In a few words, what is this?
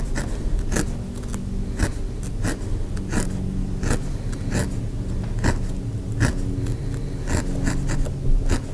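felting needle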